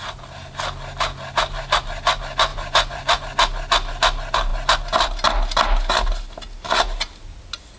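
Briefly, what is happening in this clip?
Knife thinly slicing a lemongrass stalk on a bias.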